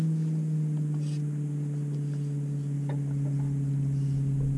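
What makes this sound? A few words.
boat motor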